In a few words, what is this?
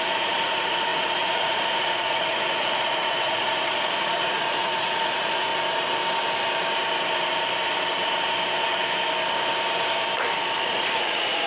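milling machine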